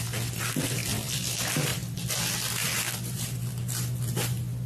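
Small plastic accessory bags and cardboard packaging rustling and crinkling as they are handled, with a few short sharp rustles scattered through.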